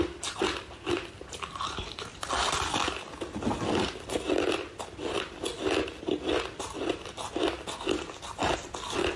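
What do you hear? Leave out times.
Crushed ice being bitten and chewed: dense, irregular crunching that keeps on without a break.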